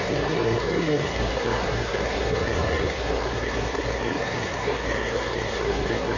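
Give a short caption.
A steady mechanical hum with a constant low drone that does not change.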